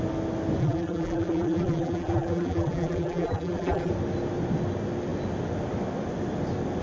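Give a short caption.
Running noise heard from inside an E3-series Akita Shinkansen Komachi car: a steady rumble of the train rolling along the line.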